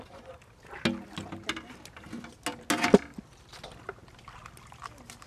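Small thin-shelled fruits being peeled by hand off their twigs in a plastic basket: a run of sharp irregular clicks and cracks as the brittle shells split, with rustling of the stems.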